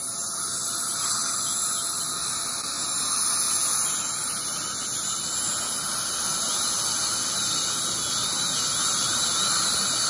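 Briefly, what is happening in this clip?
High-speed dental handpiece running steadily as it cuts down a molar for a crown, with the suction hissing alongside.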